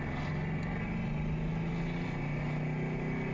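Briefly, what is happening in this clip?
Air-cooled flat-four engine of a 1965 Porsche 356 C pulling hard through the gears, heard from inside the cabin; its pitch rises.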